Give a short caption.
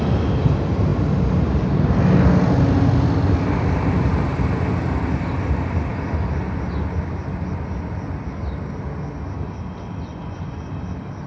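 Siemens Desiro electric multiple unit passing below and running away.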